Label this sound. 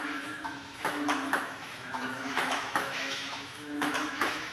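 table tennis ball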